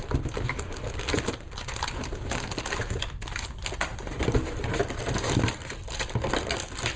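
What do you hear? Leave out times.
Foil booster packs and clear plastic figure packaging crinkling and crackling as they are torn open and handled.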